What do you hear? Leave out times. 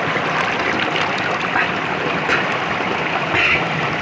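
Jungle stream rushing steadily over rocks, with a few short higher sounds on top.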